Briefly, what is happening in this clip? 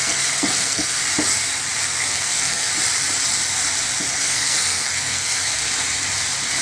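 Onion-tomato masala sizzling in a nonstick pan as a wooden spatula stirs and scrapes it, frying in freshly added chilli powder, garam masala and coriander powder.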